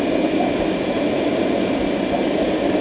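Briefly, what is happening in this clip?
Steady low rumbling drone of aquarium equipment, an air-driven sponge filter and its pump running.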